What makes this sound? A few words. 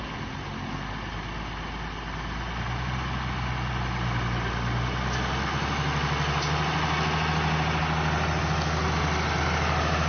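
diesel engine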